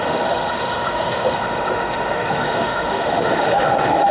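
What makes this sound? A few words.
diver bubbles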